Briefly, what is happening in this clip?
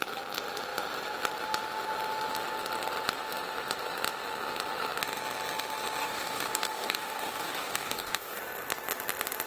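Dual shield (gas-shielded) flux-cored arc welding: the arc crackles and spits steadily while a stringer cap bead is run uphill on a vertical plate. A faint steady tone runs beneath the crackle for most of the time.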